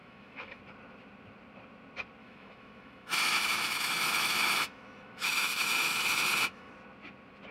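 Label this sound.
MIG welder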